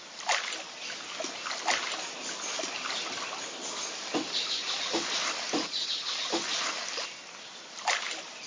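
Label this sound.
water splash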